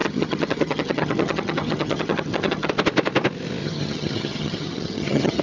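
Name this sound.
hammer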